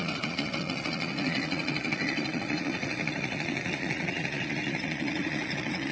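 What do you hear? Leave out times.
Tractor engine idling steadily.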